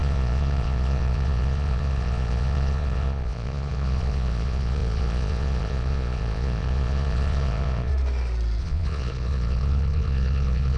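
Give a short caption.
Zetor 7045 tractor's four-cylinder diesel engine running as it drives, heard from inside the cab.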